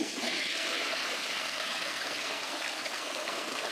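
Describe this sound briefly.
1927 Standard Devoro flushometer toilet flushing. The flush starts suddenly with a low thump.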